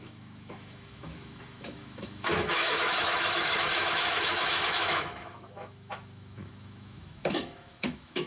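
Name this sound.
mower engine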